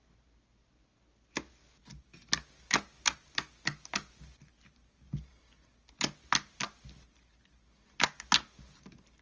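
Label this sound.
slime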